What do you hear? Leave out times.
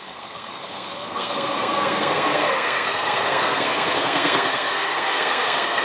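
Locomotive-hauled passenger train of SNCF Corail coaches approaching, growing louder.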